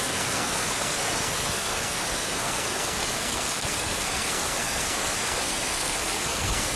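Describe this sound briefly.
Heavy rain pouring onto a flooded street, a steady hiss of rain on standing water.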